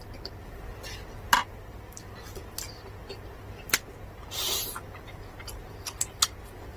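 Close-up eating sounds: scattered wet clicks and smacks of chewing and handling food, the loudest about one and a half seconds in, with a brief rustling noise near the middle.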